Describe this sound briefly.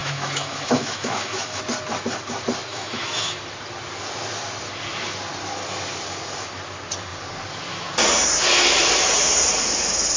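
Paintbrush bristles scrubbing and swishing across canvas in repeated strokes, with a few light taps and clicks.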